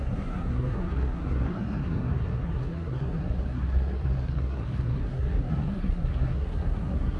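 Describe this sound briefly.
Steady low rumble of city background noise, with no single event standing out.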